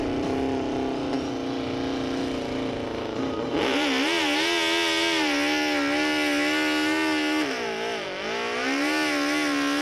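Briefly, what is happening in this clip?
Modified garden tractor engine running hard at high revs while pulling a weight-transfer sled.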